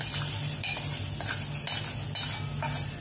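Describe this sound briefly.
Hot tempering of peanuts, curry leaves and mustard seeds in oil being scraped out of a kadhai onto beaten rice (poha), over a faint sizzle.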